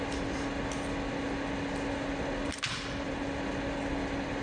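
A steady low hum with hiss, and over it a single sharp crack about three seconds in, with a few faint clicks before it, from scissors cutting into and prising open the shell of a large sea snail.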